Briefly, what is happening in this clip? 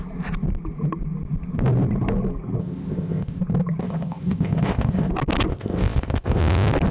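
Muffled water noise picked up by a camera held underwater in a swimming pool.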